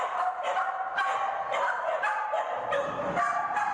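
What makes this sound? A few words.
dog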